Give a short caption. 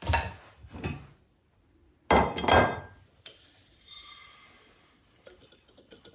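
Electric mini chopper crushing cornflakes into crumbs.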